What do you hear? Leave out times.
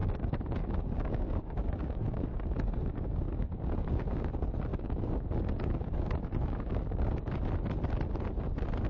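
Wind buffeting the microphone in an open-top 2016 Mazda MX-5 Miata at track speed, with its 2.0-litre four-cylinder engine running hard in third gear underneath.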